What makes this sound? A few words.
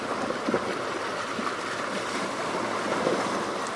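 ocean waves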